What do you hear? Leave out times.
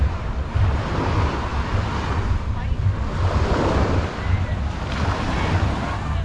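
Small surf breaking and washing up the beach.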